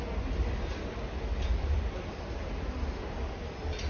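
Low, steady rumble of an underground metro station concourse.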